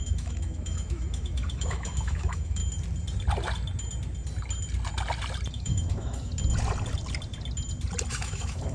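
Water splashing in short, irregular bursts as a hooked fish thrashes at the surface near the float, over a steady low rumble.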